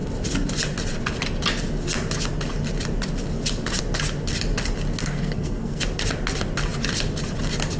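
A tarot deck being shuffled by hand: a string of light, irregular card clicks and flicks.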